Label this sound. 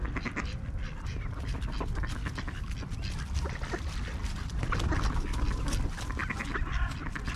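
duck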